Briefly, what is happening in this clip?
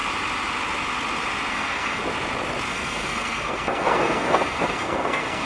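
Case 580L backhoe loader's diesel engine running while the hydraulic backhoe boom and bucket are worked.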